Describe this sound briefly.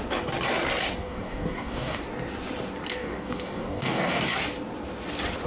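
A utility knife slitting the packing tape on a cardboard box and the cardboard flaps being pulled open, heard as a series of short scraping and tearing noises with a steady hum underneath.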